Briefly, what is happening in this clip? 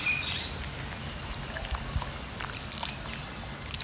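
Coconut-shell ladle stirring a curry in a clay pot: scattered soft clicks and knocks of the ladle on the pot.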